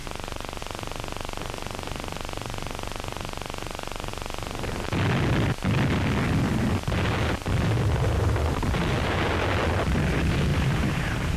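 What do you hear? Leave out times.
Old film soundtrack hiss.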